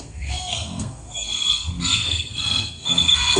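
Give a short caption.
An animal's high-pitched calls.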